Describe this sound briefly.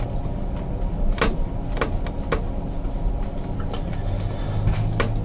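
Baseball trading cards being flipped through by hand: a handful of soft, scattered clicks and light rubbing of card against card.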